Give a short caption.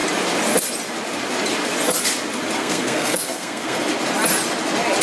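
Crossley stationary gas engine running, its large flywheels turning.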